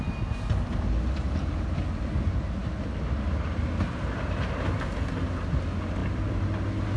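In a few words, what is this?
construction machinery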